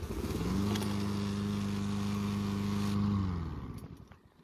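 Walk-behind lawnmower's small single-cylinder engine starting up, quickly settling into a steady run, then winding down in pitch and stopping about a second before the end.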